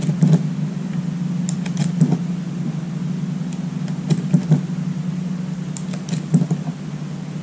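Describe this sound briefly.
Irregular light metallic clicks and clacks of .380 ACP cartridges being handled and pressed into Glock 25 pistol magazines.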